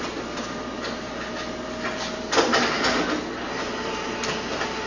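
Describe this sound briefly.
Meeting-room ambience: a steady hum of room noise, with scattered clicks, knocks and paper rustles from people handling documents at the table.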